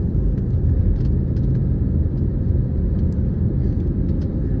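Steady, loud low roar of a jet airliner's engines and rushing air heard inside the passenger cabin during the climb after takeoff, with a faint held tone over it.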